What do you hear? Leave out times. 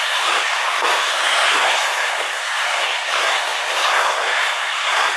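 Mutton pieces sizzling in hot oil and masala in a pressure cooker pan, with a spatula stirring and knocking against the pan.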